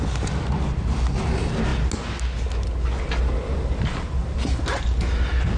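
Nylon wire ties being trimmed with clippers: one sharp snip about two seconds in, then a few fainter clicks.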